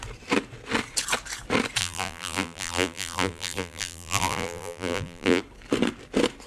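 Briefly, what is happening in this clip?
Hard ice cubes coated in matcha powder being bitten and chewed close to the microphone.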